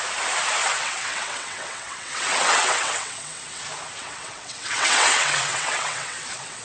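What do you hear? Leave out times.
Gentle surf.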